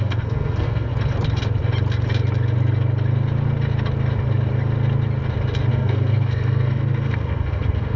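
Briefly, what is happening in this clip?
Polaris RZR side-by-side driving on a dirt road, its engine running at a steady speed. Scattered short clicks come through over the engine.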